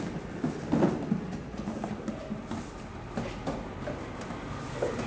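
Stretch lycra cover rustling and rubbing as it is pulled down over a portable display plinth, with light handling knocks, the loudest about half a second in.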